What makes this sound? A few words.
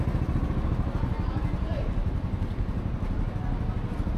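rain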